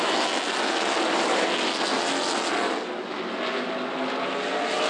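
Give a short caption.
A pack of NASCAR K&N Pro Series V8 stock cars racing on a short oval. Their engines rise and fall in pitch as the cars go past and come off and back on the throttle through the turns.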